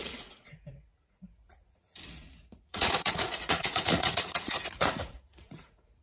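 Plastic Gunpla model-kit runners clattering against each other and the cardboard box as they are handled, a dense run of quick clicks and rattles through the middle, with shorter rustling before and near the end.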